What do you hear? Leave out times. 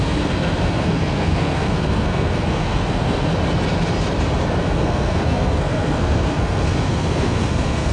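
Freight cars of a long freight train rolling past, a steady rumble with the clickety-clack of wheels over rail joints.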